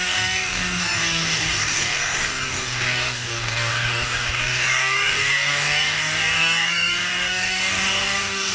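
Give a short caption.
Racing kart engine heard from on board.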